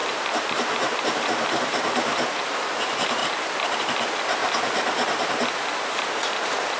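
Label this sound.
pencil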